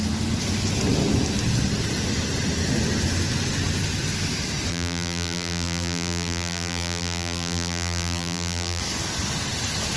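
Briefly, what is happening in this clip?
Heavy rain falling steadily.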